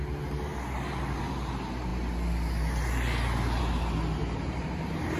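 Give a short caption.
Road traffic: cars passing one after another, each swelling and fading, over a steady low engine rumble.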